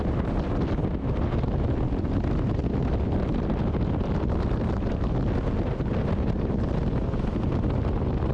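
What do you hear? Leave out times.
Heavy, steady wind buffeting the microphone of a jet boat running at speed, with the rush of the boat's engine and water underneath.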